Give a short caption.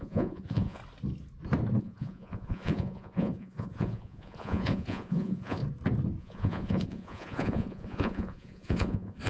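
Rowing a small metal jon boat with wooden oars: the oars knock and clunk in their metal oarlocks many times, in an uneven rhythm, over a low rumble from the strokes.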